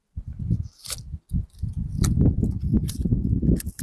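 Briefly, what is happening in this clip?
A red onion being trimmed and peeled by hand with a small knife: a run of short crisp clicks and crackles from the knife and the papery skin.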